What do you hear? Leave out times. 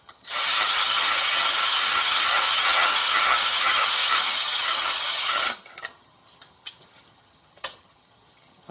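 Cordless electric ratchet running in the 6 mm Allen-head bolts that hold the oil pump: one short burst.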